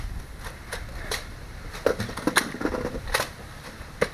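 Nerf blaster fire: scattered sharp clicks and pops, irregular and about a second apart, over wind rumbling on the microphone.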